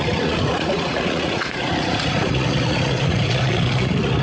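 An engine idling steadily: a low, even hum.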